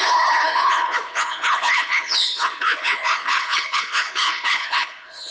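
Umbrella cockatoo singing along in a rapid string of short, rhythmic 'ah' calls, about three to four a second, kept to the beat the way she was taught by hearing her own voice imitated to the beat.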